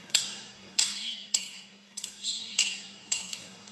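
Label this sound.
spoon and bowl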